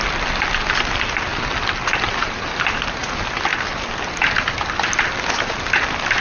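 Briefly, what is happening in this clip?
Steady rain falling on wet pavement and street.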